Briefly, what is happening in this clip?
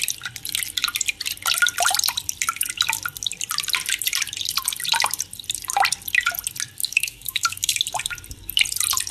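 Water dripping.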